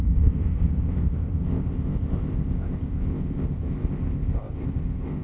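Steady low cabin roar of an Airbus A320 on approach, heard at a window seat over the wing: engine and airflow noise with the flaps extended.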